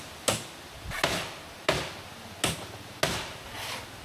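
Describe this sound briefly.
Hammer nailing column formwork.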